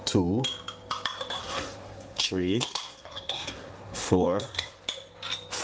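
Metal spoon scraping Thai green curry paste out of a glass jar, with four squeaky scrapes that dip and rise in pitch and light clinks of the spoon against the glass.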